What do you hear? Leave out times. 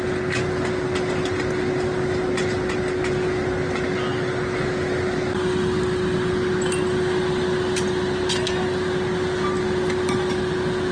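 Scrap metal pieces, broken cylinder sleeves and gear parts, clinking sharply now and then as they are picked through and gathered, over a steady mechanical hum with a constant tone.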